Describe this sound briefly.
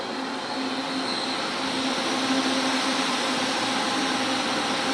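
Metro train running alongside a station platform.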